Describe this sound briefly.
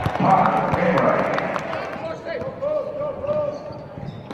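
Live basketball game sound: a basketball bouncing on a hardwood court amid scattered impacts, with indistinct shouting voices of players and spectators.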